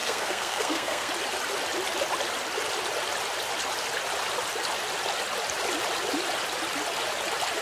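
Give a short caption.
Steady sound of flowing water, like a stream: an even rush that does not change.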